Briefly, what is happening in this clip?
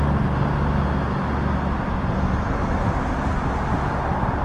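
CrossCountry Voyager diesel multiple unit passing.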